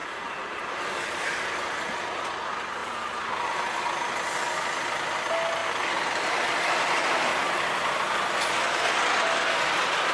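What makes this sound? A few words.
truck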